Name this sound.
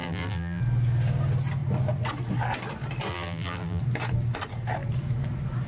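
cat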